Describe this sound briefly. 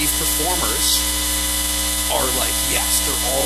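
Steady electrical mains hum from the sound system, the loudest sound, with faint, indistinct speech underneath at two points.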